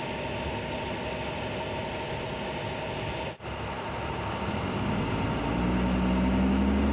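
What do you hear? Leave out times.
Fire department vehicles' engines idling with a steady hum.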